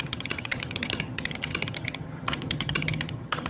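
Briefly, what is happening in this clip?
Mechanical keyboard with Zuoce Pink Purple White linear switches (long-pole stems, lubed with Krytox 205 Grade 0 over the factory lube) being typed on continuously.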